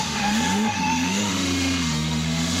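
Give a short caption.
Turbocharged Chevrolet Chevette engine revving hard, its pitch swinging up and down over and over as the car is held in a drift on wet tarmac.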